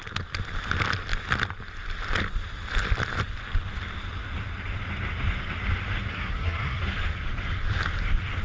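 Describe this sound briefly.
Water rushing and spraying at speed as a barefoot water skier is towed across the lake, with wind buffeting the microphone.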